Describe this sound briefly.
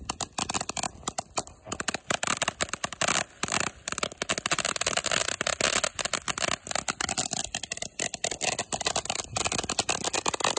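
Ground fountain firework burning: a steady hiss thick with rapid crackling from its spark shower, starting suddenly as it catches and running on without a break.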